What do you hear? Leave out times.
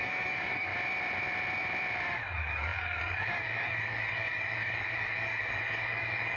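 Supercharged 1450 hp alcohol-burning engine of a V-drive drag boat running at speed.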